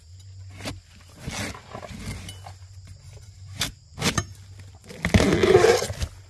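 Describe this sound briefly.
Knife strikes and hacking at the base of wild bamboo shoots, with rustling through grass and dry leaves and a few sharp knocks, over a steady high insect drone.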